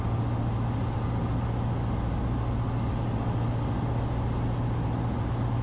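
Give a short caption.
Cessna 150's four-cylinder Continental O-200 engine and propeller running with a steady, unchanging drone and a strong low hum, heard from inside the cabin.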